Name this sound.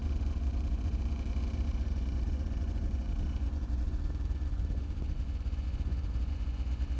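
snowmobile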